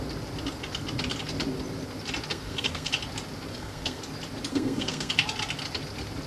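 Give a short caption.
Computer keyboard being typed on in short bursts of rapid keystrokes with pauses between, over a steady low background noise.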